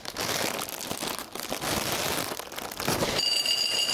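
Plastic cereal-bag liner crinkling and crackling as it is pulled open. About three seconds in, cereal pours into a glass bowl, with a high steady ringing tone.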